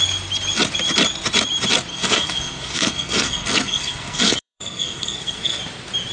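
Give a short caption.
Wood fire crackling under a cooking pot.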